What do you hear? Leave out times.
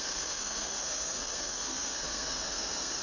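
Dental surgical suction hissing steadily at the extraction site, a high, airy hiss that holds even throughout.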